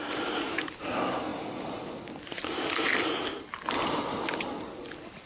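Wet squelching and small clicks of a knife slitting open and gutting a fresh catfish, coming in uneven spells.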